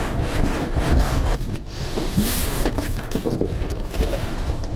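Cardboard rubbing and scraping as an inner carton is slid up out of an outer cardboard shipping box, with a louder scrape about halfway through.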